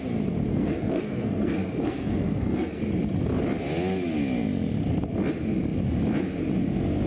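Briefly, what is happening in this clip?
A line of motocross bikes, among them a Suzuki RM-Z450 four-stroke, idling and revving at the starting gate. Several engines rise and fall in pitch over one another.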